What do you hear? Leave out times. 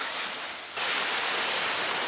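Small waves breaking and washing up over wet sand at the water's edge.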